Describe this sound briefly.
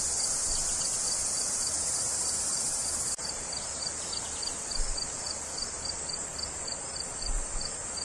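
Crickets chirping steadily.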